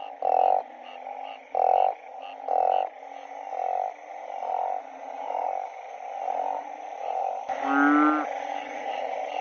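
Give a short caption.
Frogs calling in a flooded puddle after rain.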